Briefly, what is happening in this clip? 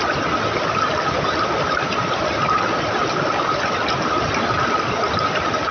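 Steady rush of a river flowing over rocks and small rapids.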